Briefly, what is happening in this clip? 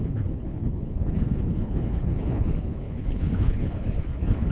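Airflow buffeting the camera microphone during a paragliding flight: a loud low rumble that swells and eases in gusts throughout.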